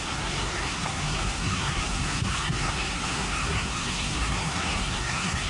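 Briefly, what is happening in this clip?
Lake fountain jets splashing steadily into the water, a continuous hiss of falling spray over a low rumble.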